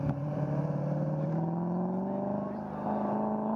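Two BMW E30 drift cars' engines running hard at high revs in a tandem drift, their pitch climbing steadily for about three seconds and then holding.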